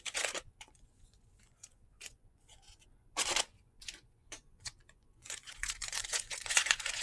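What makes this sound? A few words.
card pack wrapper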